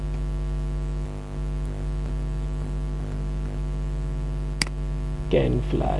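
Steady electrical mains hum with its even series of overtones, picked up by the recording chain, with one sharp click about four and a half seconds in.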